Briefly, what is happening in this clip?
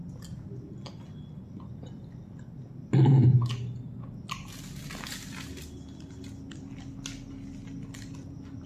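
A person chewing a mouthful of a large flatbread-wrapped roll close to the microphone, with soft moist chewing and scattered small crunches.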